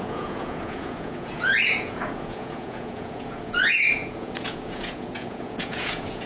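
A cockatiel calling twice, each a short rising whistled call, about two seconds apart.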